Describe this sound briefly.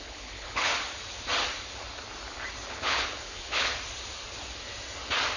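Standing steam locomotive hissing steadily.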